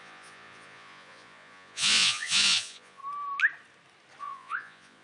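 Two loud, short, harsh calls half a second apart, then two short whistled notes, each holding a moment and then sliding sharply up in pitch, the kind of whistle used to call puppies.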